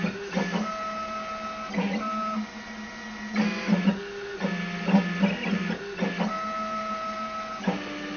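Small CNC router's stepper motors whining as the machine moves through its toolpath without cutting. The pitch steps to a new note with each move, roughly every second.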